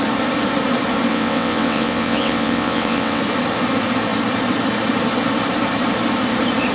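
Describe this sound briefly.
Electric blower motor running steadily as it inflates the squeeze room's tarp air pillows: a constant hum with one steady higher tone held throughout.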